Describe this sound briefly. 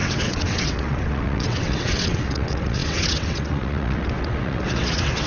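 Wind rumbling on the microphone.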